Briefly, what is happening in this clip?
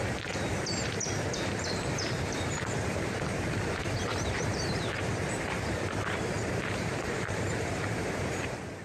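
Outdoor ambience of small birds chirping over a steady low hum.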